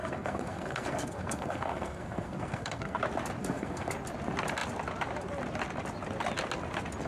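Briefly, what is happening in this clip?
Pigeons cooing over open-air ambience, with scattered sharp clicks and taps from footsteps on stone steps and faint voices in the background.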